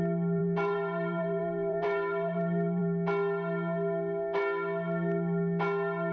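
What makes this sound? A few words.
church bell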